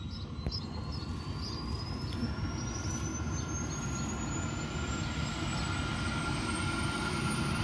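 Air ambulance helicopter's turbine engines winding up: a whine slowly rising in pitch and a steady higher tone over a low rumble that grows gradually louder.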